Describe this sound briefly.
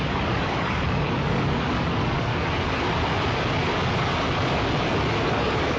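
Hovering aircraft's jet engines running: a steady, loud rushing rumble.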